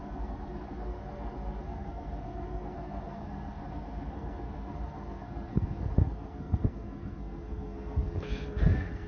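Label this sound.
washing machine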